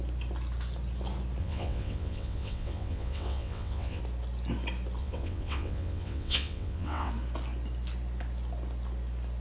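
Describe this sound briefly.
Close-up eating sounds: a man biting, chewing and sucking his fingers on hand-torn roast chicken, with scattered wet mouth clicks and smacks over a steady low hum.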